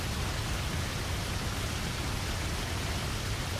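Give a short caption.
Large waterfall plunging over a cliff into a river: a loud, steady roar of falling water with a deep rumble underneath.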